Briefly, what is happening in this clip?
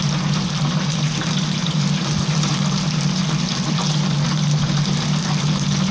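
Battered chicken pieces deep-frying in a commercial stainless-steel fryer: the hot oil bubbles and sizzles steadily over a constant low hum.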